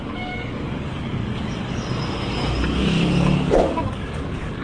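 Street traffic noise from passing road vehicles, with a single sharp click about three-quarters of the way in.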